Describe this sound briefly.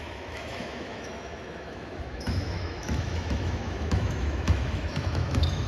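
Basketball game play: the ball bouncing on a hard court with repeated low thuds, short high squeaks and scattered voices.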